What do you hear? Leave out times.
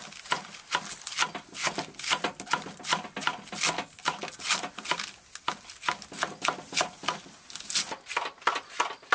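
Kitchen knife shredding cabbage on a wooden cutting board.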